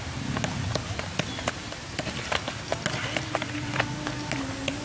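Futsal ball being juggled off the foot and thigh: light, irregular taps, a little more than one a second.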